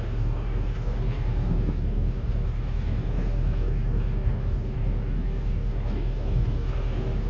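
Fishing boat's engine running steadily, a low drone with a constant hum, with a short burst of other noise about seven and a half seconds in.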